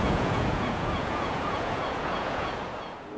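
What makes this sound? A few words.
ocean waves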